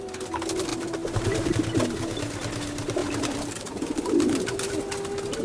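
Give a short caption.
Racing pigeons cooing, several low calls overlapping and shifting pitch, with scattered light clicks and taps throughout.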